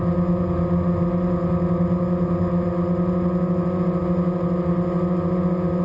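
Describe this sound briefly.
Steady whine of the electric motors and propellers of a model aircraft carrying the camera, heard on board: an even, unchanging hum made of several held tones.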